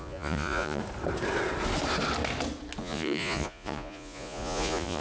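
A Harbor Freight tilting TV wall mount and TV being worked by hand to tilt the screen: scraping and rattling with several sharp knocks, the loudest about three and a half seconds in.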